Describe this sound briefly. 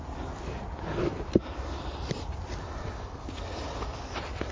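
Hands working soil while planting seedlings.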